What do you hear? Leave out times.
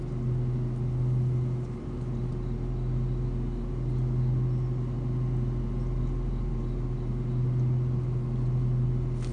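Street cat purring close to the microphone.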